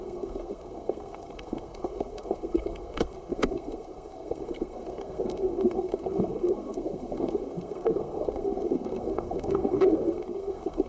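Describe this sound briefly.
Water sounds picked up by a camera underwater: a steady, muffled gurgling wash with scattered sharp clicks throughout.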